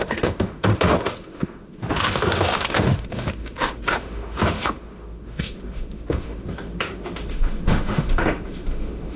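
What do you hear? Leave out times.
Food containers being taken from a fridge and handled: a run of sharp clicks and knocks from plastic tubs and lids, with a few stretches of denser clatter.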